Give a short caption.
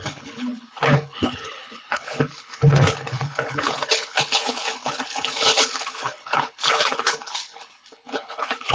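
Hands handling trading cards and their packaging on a tabletop: irregular rustling and crinkling, with a few sharp knocks as things are set down.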